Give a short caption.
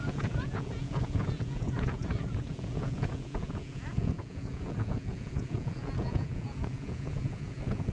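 Passenger speedboat under way: its engine holds a steady low drone over rushing water and wind buffeting the microphone, with people's voices breaking in now and then.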